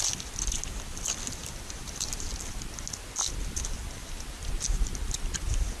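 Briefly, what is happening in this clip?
A snow leopard rubbing its head and body against a tree trunk and shifting in the snow.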